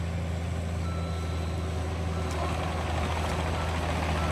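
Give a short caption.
Cat mini excavator's diesel engine running steadily under load as its rotating grapple loads brush.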